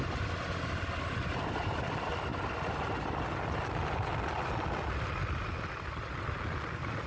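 A motor vehicle's engine running steadily, with a continuous low rumble that swells a little in the middle.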